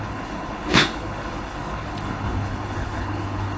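A golf club striking a ball off an artificial turf mat on a short pitch shot: one sharp click about half a second in. The contact is clean and well struck.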